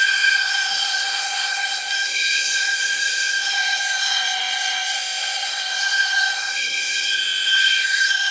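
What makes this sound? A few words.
router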